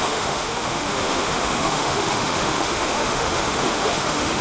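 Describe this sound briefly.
Steady rush of a mountain stream pouring over a small waterfall into a rocky pool and rapids.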